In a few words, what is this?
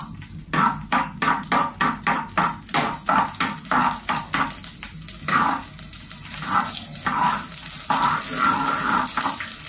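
frying oil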